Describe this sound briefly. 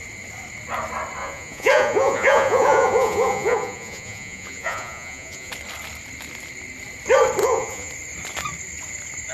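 A dog barking in repeated bouts of several quick barks.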